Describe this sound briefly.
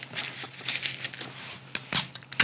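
Corrugated paper crinkling and crackling as hands press and pleat it into a round rosette.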